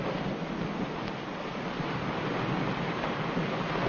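A steady rushing noise with no distinct events. It dips slightly about one and a half seconds in and swells again near the end.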